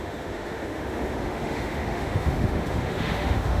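Wind buffeting the microphone over a steady outdoor noise by the water, with an uneven low rumble that slowly grows louder.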